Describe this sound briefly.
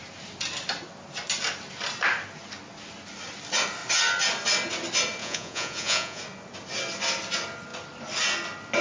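A metal spatula scraping a hot, oiled flat-top griddle in short, irregular strokes to clear burger residue.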